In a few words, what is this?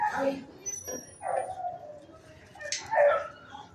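dog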